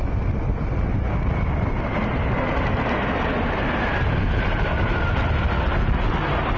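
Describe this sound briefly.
Jet engines of a formation of five military jets passing overhead.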